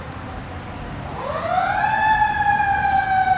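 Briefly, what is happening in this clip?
Fire engine siren falling slowly in pitch.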